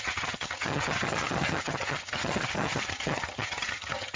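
Fresh curry leaves spluttering in hot coconut oil with dried red chillies and fried shallots, stirred with a wooden spatula: a loud, dense, rapid crackle of pops. This is the tempering (tadka) for sambar.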